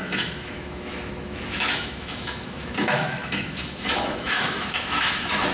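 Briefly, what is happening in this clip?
A film soundtrack heard through room speakers: sheets of paper and transparencies being handled and slid across a table, with short knocks and rustles and three louder strikes, over a steady low hum.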